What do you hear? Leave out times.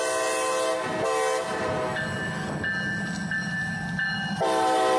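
Air horn of a CSX freight train's lead GE ET44AH locomotive, sounded in a series of blasts: two long ones, shorter ones after them, and a final long blast that is the loudest, as the locomotives pass close by. After the horn stops the engines and the rolling cars rumble and rattle past.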